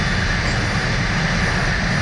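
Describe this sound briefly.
Steady wind buffeting on the microphone over the running engine of a 2018 Sea-Doo RXP-X 300 jet ski (a supercharged Rotax three-cylinder) riding across choppy ocean water. The noise stays even throughout, with no change in engine speed.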